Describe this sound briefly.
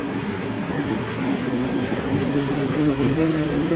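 Mumbai suburban EMU train pulling out of the platform: its electric traction motors whine in a slowly rising pitch over a steady rumble as it gathers speed.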